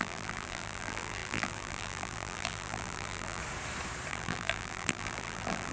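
A few faint clicks and taps of hard plastic as a PVC cross fitting is handled and seated into a plastic planter base, over a steady low background rumble.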